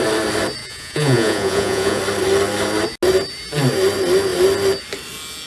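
Dremel Stylo+ rotary engraving tool running, its bit cutting into a wooden spoon in three stretches of one to two seconds, the droning note wavering in pitch as the bit bites. Between the stretches and near the end only the motor's quieter steady whine remains.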